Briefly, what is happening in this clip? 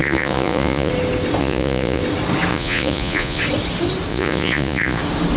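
Eurasian magpies giving their harsh, rattling chatter in several rapid runs.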